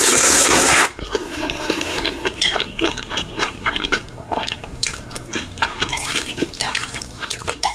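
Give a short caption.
Close-miked chewing of jjajang (black-bean sauce) instant noodles.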